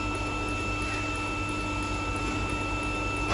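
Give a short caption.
TIG welding arc on stainless steel, running on a pulse setting: a steady hum with high whining tones over a hiss.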